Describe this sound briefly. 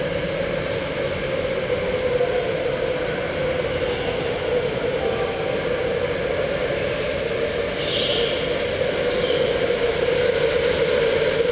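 Electric go-kart's motor whining steadily while driving around an indoor track, heard from onboard the kart, its pitch wavering slightly with speed over rolling and rattling noise.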